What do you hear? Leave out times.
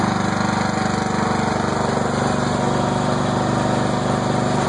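Craftsman lawn tractor's single-cylinder 16 hp Briggs & Stratton engine running steadily under load as the tractor is driven. The drive is through its freshly flushed and refilled six-speed Peerless gear-drive transaxle, which was being worked through the gears.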